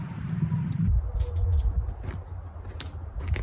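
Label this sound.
metal gear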